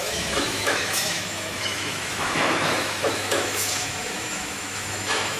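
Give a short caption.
Robotic auto-feed screwdriving machine at work: repeated clicks and knocks from its moving parts over a low steady hum.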